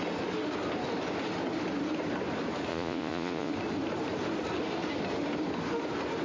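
Ore hopper cars of a freight train rolling past, steel wheels running steadily over the rails.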